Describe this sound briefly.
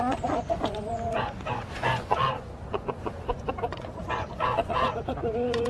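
A flock of chickens clucking and calling as they leave the coop, several birds at once, with short clucks mixed with a few longer drawn-out calls.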